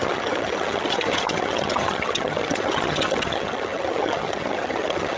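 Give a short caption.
Shallow stream water rushing steadily.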